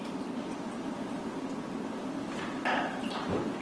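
Fixer remover draining out of an upturned film developing tank into a graduated cylinder in a steady stream. The pour stops a little under three seconds in, followed by a sharp click and a couple of light knocks as the tank is handled.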